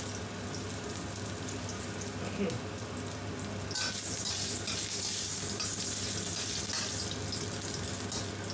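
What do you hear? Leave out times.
Ginger sizzling in hot oil in a stainless steel wok.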